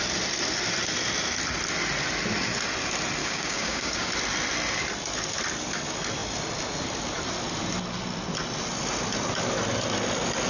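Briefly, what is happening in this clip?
HO-scale model streetcars running on a layout under live overhead wire: a steady crackle from wheels on the rails and trolley poles sliding along the wire, with many small clicks.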